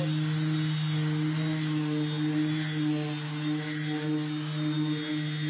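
Random orbital sander running steadily on a painted car hood, giving an even motor hum with a hiss of sanding. It is a light pass to level the clear coat before polishing.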